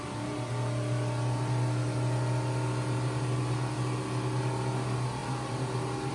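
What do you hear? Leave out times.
Twin inboard marine engines of a cruiser running at wide open throttle, heard through the open engine hatch: a loud, steady, deep drone with a layered hum above it that wavers slightly as the boat holds full speed.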